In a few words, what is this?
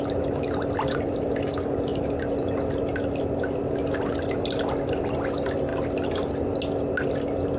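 water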